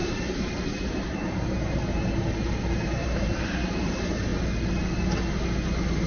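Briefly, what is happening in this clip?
Aircraft engines running with a steady, loud drone and a faint high whine above it.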